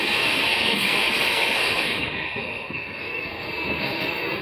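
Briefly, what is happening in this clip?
A Mumbai suburban local train (EMU) passing close on the next track.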